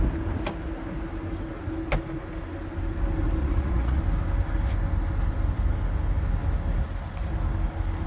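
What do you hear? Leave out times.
Detroit DD13 inline-six diesel idling with a steady low rumble, heard from around and inside the truck's cab.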